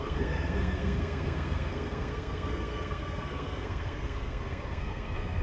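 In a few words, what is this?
motorcycle engine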